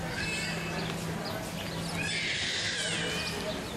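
Outdoor ambience of people in a plaza, with a steady low hum and faint voices; about two seconds in, a high wavering cry rises over it for just over a second.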